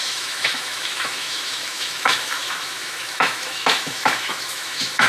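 Chopped onions frying slowly over low heat in bacon grease in a large skillet, a soft steady sizzle, with a wooden spoon stirring and scraping against the pan several times in the second half.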